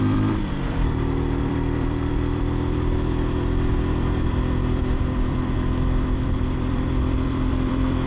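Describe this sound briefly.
Keeway CR152 single-cylinder motorcycle engine pulling away and accelerating through the gears.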